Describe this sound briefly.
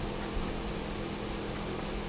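A steady mechanical hum.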